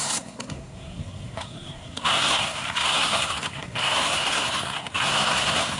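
Toy RC rock crawler's small electric motor and plastic gearbox whirring as its wheels spin freely in the air, in three bursts of about a second each.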